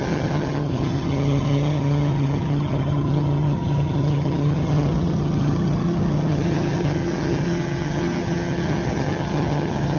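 A dirt-track sportsman race car's V8 engine running hard on track, heard from inside the cockpit. Its pitch dips about half a second in and climbs again later as the throttle is lifted and reapplied through the turns, with other race cars running close by.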